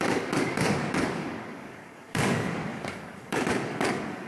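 Aerial firework shells bursting overhead: about eight sharp bangs, four in quick succession at the start, one a little over two seconds in and three more near the end, each echoing off the surrounding buildings as it fades. The bangs are loud enough that people nearby who did not know about the display took them for gunshots.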